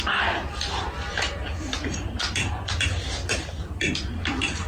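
Irregular light clicks and taps of forks on plates and eating sounds while spicy ramen is eaten, with a brief breathy hiss just after the start and a low steady hum underneath.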